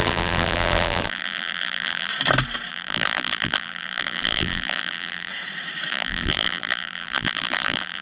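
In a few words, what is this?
car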